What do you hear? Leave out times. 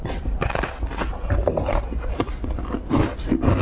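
Biting and chewing a yellow disc of frozen foam ice: a run of crisp, crackling crunches close to the mouth, one after another with short gaps.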